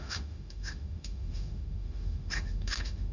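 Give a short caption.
A brief rustling scrape.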